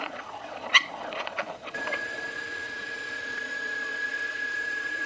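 A 3D-printed plastic worm drive turned by its hand crank, its teeth clicking irregularly, with one sharper click about half a second in. About halfway through this gives way to a steady high whine over a fainter lower hum from the running Anycubic i3 Mega 3D printer.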